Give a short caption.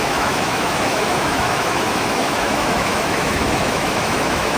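Shallow Virgin River rushing steadily over a stony bed.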